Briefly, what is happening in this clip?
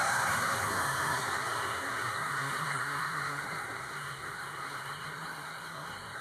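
Turbo Ace Matrix quadcopter's motors and propellers giving a steady buzzing whine of several stacked tones, fading steadily as the drone climbs away high overhead.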